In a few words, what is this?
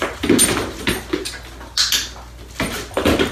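clicker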